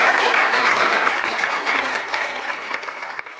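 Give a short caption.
Audience applauding steadily with dense clapping.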